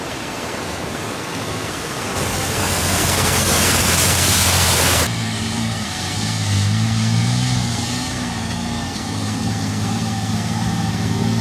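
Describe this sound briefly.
Vehicle driving, engine and tyre noise in cut-together clips.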